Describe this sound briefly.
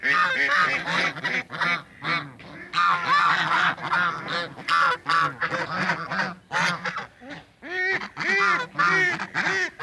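A flock of domestic white geese honking over and over, many calls overlapping in loud bursts with a few brief lulls.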